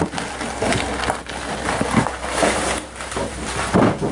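Cardboard shipping box being handled and opened: rustling and scraping of cardboard with scattered knocks, and a louder thump about four seconds in.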